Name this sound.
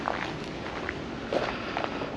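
ambience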